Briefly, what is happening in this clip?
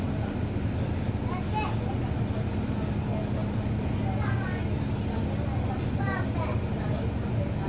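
Cummins ISL9 diesel engine of a 2011 NABI 416.15 transit bus running at a steady pace, heard from on board as a low hum, with brief voices of people on the bus.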